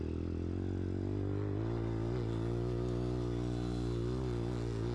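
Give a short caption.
Dirt bike engine running hard under load, its pitch rising and falling with the throttle.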